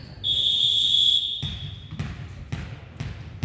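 Referee's whistle blown once, a steady high blast lasting about a second. Then a ball bounced repeatedly on the hardwood gym floor, about two bounces a second.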